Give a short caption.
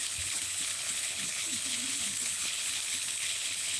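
Julienned carrot, capsicum, spring onion and peas sizzling steadily in hot oil in a pan as they are stir-fried and turned with a flat spatula.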